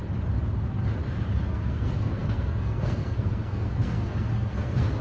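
Freight train of tank cars rolling past below, a steady low rumble of steel wheels on the rails.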